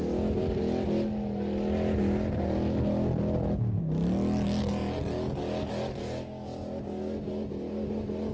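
Ford mud truck's engine running hard as it drives through a mud pit; the revs dip about three and a half seconds in, climb again, and fall away near the end.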